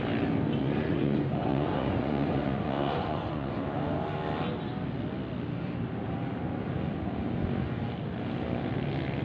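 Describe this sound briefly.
Several motorcycle engines buzzing and revving, their pitch rising and falling, over steady road traffic noise.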